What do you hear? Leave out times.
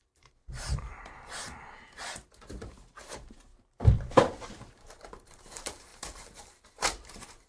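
Trading card box and packs being opened by hand: wrappers torn and crinkled, with cards handled and a few dull knocks on the tabletop.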